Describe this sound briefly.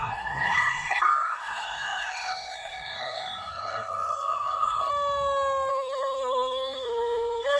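Fire truck's mechanical siren of the Q type: a few short rising whoops.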